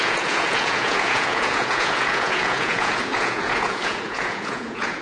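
Audience applauding, a dense patter of many hands clapping that swells early on and thins out toward the end.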